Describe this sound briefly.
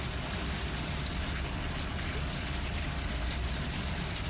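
Steady rushing of a shallow stream flowing in a concrete-walled channel, an even hiss over a low rumble.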